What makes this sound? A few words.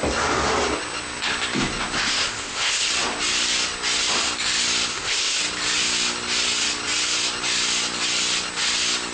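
spray can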